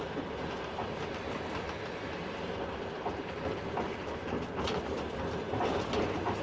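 Moving passenger train heard from inside the carriage: a steady running rumble, with a few sharp clacks of the wheels over rail joints in the second half.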